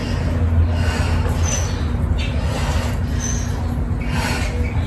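A woman breathing hard, with breathy exhales near the end, during side lunges. Short high chirps come about every two seconds over a steady low hum.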